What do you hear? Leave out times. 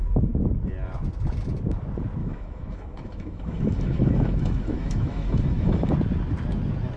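Wind rumbling on the microphone aboard an open boat at sea, a steady low buffeting.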